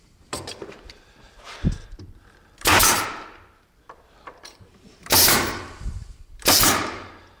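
Pneumatic nail gun firing nails into particleboard: four sharp shots, each trailing off briefly, the last two about a second apart, after a few lighter knocks.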